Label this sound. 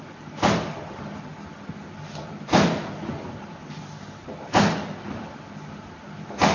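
bangs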